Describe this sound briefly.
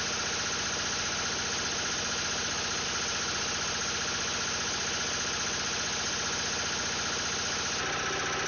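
Lister LT1 single-cylinder air-cooled diesel engine running steadily.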